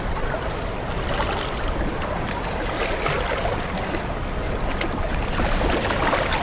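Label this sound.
waves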